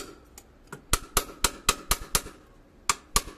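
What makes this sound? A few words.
hammer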